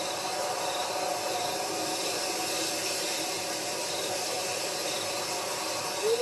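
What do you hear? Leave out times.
Owl hooting in a night forest.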